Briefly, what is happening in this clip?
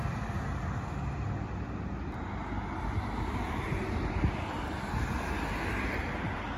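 Road traffic: cars passing one after another, their tyre noise swelling and fading.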